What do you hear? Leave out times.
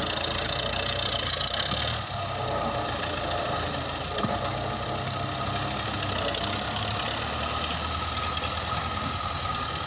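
Belarus tractor's diesel engine running steadily under load as its front loader pushes against an overturned tipping trolley to right it.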